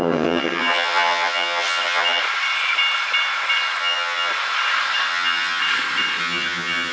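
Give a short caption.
Amtrak passenger train standing at a station, its diesel engines running with a steady low hum, while a grade-crossing bell rings continuously.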